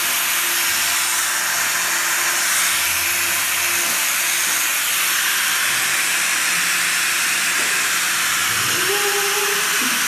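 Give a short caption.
Angle grinder with a hoof-trimming disc shaving down a cow's hoof horn, a steady hiss that runs on without a break.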